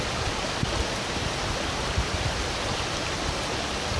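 Outdoor wind: a steady rushing hiss with a few low buffets on the microphone, the strongest about a second in.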